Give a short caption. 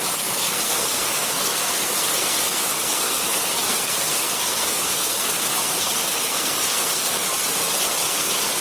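Continuous rain falling steadily: an even hiss made of countless fine drop ticks, unchanging throughout.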